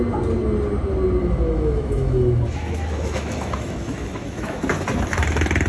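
Electric automated people-mover train slowing down, its motor whine falling steadily in pitch over a low running rumble. About three seconds in this gives way to footsteps and wheeled suitcases on a stone floor in an echoing hall.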